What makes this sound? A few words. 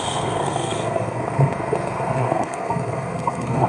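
scuba regulator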